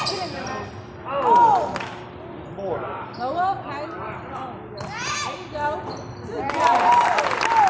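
Game sounds in a gym: a basketball bouncing on the hardwood floor, sneakers giving short, sharp squeaks as players cut and stop, and voices echoing around the hall. The noise grows denser and louder near the end.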